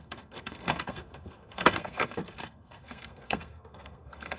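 Plastic engine cover on a 5.7 Hemi V8 being pulled off by hand: a series of sharp plastic clicks and knocks as it pops free of its mounts, the loudest about two seconds in.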